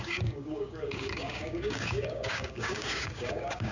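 A person's voice talking, with a few sharp clicks and scrapes of a plastic pistol holster being handled in a foam-lined case.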